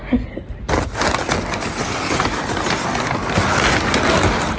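Packing paper crinkling and rustling as it is handled and pulled about in an opened cardboard shipping box, starting about a second in and running on as a continuous crackle.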